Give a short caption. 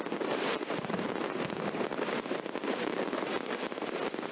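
Mascletà: a dense, unbroken rattle of firecracker bangs, from ground-level batteries and aerial firecrackers bursting overhead.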